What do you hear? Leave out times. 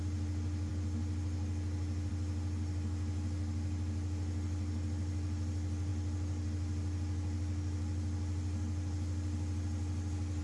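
Large natural gas engine generator running steadily: a constant low drone with a steady higher hum above it.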